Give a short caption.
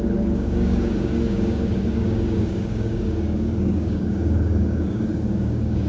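Steady low hum and rumble of room background noise, with several low tones held level throughout.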